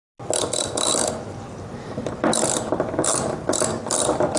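9/16 deep socket ratchet wrench clicking as it tightens a threaded valve seat into a pilot housing: a few quick runs of ratchet clicks about half a second in, a short pause, then about five ratchet strokes roughly half a second apart.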